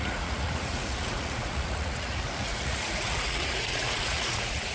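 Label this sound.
wind and waves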